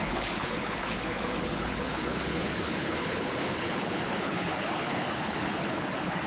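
Strong storm wind rushing steadily through the branches of blossoming cherry-plum trees, with a gust buffeting the microphone about half a second in.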